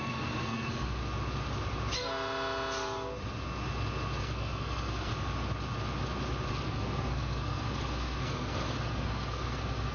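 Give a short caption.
Diesel locomotive under way, heard from inside the cab: a steady low engine rumble with running and track noise and a faint steady whine.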